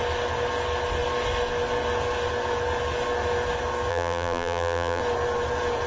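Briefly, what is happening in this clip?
Electric tilt-head stand mixer running, mixing ingredients in its metal bowl.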